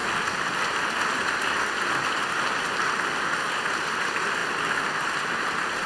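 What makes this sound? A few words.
audience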